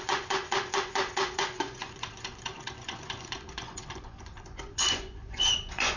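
Foley Belsaw handsaw retoother punching new teeth into a saw blade: sharp metallic clicks at about four and a half strokes a second over a steady hum. About two seconds in the strokes grow faint, and they die away by about four seconds. A few louder knocks and clanks follow near the end.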